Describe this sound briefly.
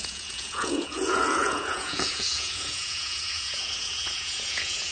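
Crickets trilling in one steady high tone.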